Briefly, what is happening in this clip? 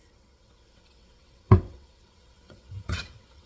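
Spoons and bowls clinking and knocking: scattered sharp knocks and several quick runs of four to six taps as spices are shaken into a steel bowl of gram flour, over a faint steady hiss.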